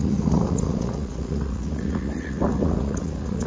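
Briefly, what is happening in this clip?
British Shorthair mother cat and her nursing kitten purring together: a faint, steady low rumble.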